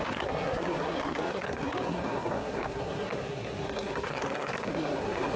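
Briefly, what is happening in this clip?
Wind rushing over the microphone of a camera mounted on a moving scooter.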